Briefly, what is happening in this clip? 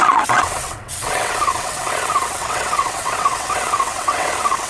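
Airless paint sprayer spraying deck paint in repeated trigger pulls: a hissing spray that cuts off and starts again many times.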